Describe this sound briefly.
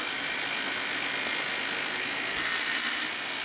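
Small brushed DC motor running with its yoke and permanent magnets removed, the bare armature spinning with a steady whir and brush hiss.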